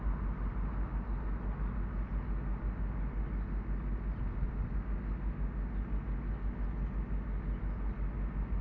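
Vehicle engine idling steadily, with a low rumble underneath.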